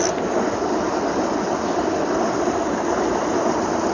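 Steady outdoor rushing noise, with a brief high hiss at the very start.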